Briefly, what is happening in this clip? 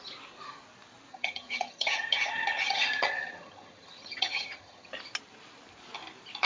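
Cutlery clicking and scraping against a plate in scattered separate clicks as the last noodles are scooped up.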